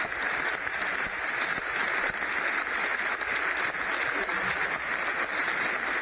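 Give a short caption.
A large crowd applauding steadily, many hands clapping together without a break.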